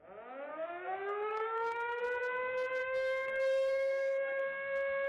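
A siren winding up, its pitch rising over the first second and a half, then holding one steady, loud wail.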